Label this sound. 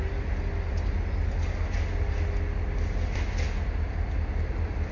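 traffic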